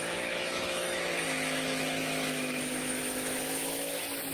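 Pickup truck doing a burnout: the engine is held at high revs with a steady note that shifts pitch about one and a half seconds in, over the hiss of its spinning rear tyres.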